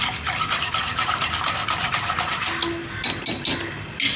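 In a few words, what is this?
whisk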